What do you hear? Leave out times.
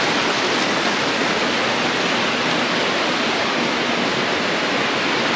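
James River water rushing steadily past the bridge piers below, a continuous even rush with no let-up.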